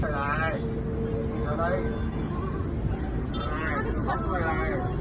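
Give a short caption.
Onlookers' voices exclaiming ("oh") in short bursts over a steady low rumble.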